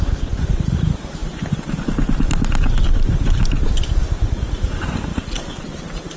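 Close handling noise right at the microphone: rumbling and rubbing, with a run of irregular knocks and clicks about one and a half to three and a half seconds in, as a small fish caught on a lure is gripped and handled.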